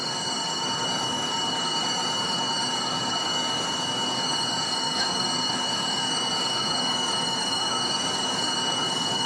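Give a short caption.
R42 subway car standing in a station, its onboard equipment humming: a steady high-pitched whine of several tones over a hiss.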